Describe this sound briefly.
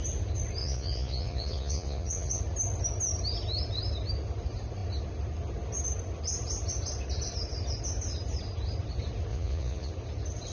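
Insects giving a steady, high-pitched drone.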